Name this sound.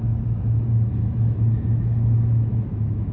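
diesel locomotive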